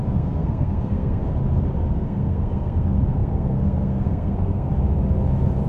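Steady low rumble of a bus in motion, heard from inside the bus.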